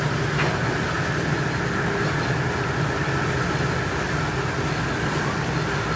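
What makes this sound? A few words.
boat engine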